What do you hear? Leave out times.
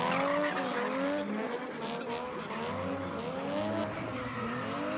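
Drift cars with 1JZ inline-six swaps, a Lexus IS300 among them, sliding under power. The engines rev up and fall back over and over as the drivers work the throttle.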